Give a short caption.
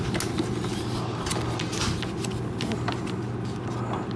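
Plastic refrigerator toe grille being handled and pressed into place, giving scattered sharp clicks and knocks of plastic.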